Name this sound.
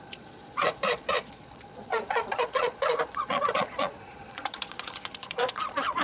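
goose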